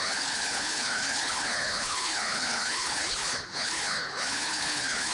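GEPRC CineLog 35 cinewhoop drone's brushless motors and ducted propellers whining at high throttle, the pitch swinging up and down constantly as the throttle changes. Twice, in the middle, the sound drops briefly and then snaps back up as the throttle is chopped and punched again.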